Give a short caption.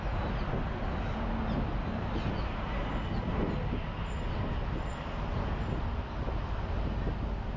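A tour bus riding through city traffic, its engine and road noise making a steady low rumble.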